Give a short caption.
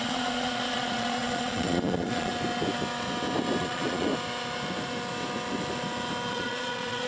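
Radio-controlled scale Airwolf model helicopter running.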